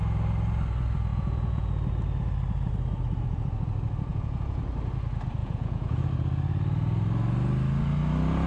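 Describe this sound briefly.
Triumph motorcycle engine running under way, with wind rush on a chest-mounted microphone. It holds a steady pitch for most of the time.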